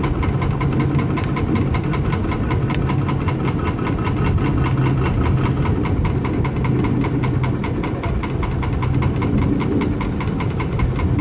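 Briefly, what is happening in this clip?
Boat engine running steadily, heard on board as a constant low hum with a fast, even throb.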